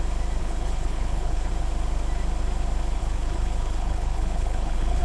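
Mitsubishi L200 pickup driving along a dirt road: steady low engine and road rumble, getting a little louder about five seconds in.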